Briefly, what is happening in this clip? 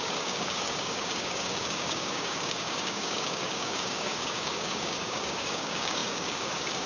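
Steady rain falling: an even hiss with the patter of many drops, unchanging throughout.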